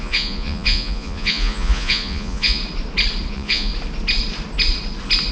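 A bird calling over and over in the forest: short, flat, high notes repeated evenly about twice a second.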